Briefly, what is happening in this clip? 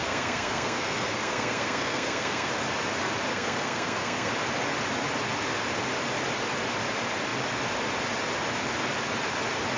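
Intense heavy rain falling steadily: a dense, even hiss that does not change.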